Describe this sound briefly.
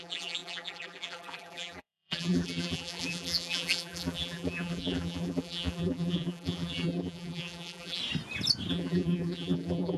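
Caged parakeets chirping and twittering, short high calls in quick clusters over a low steady hum.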